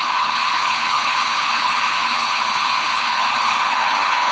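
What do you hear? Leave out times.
PIKO H0-scale model of a PKP EU07 electric locomotive running with its sound decoder on.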